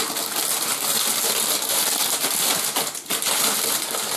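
Thin clear plastic bag crinkling and rustling without a break as a laptop AC adapter's power cord is handled and pulled out of it.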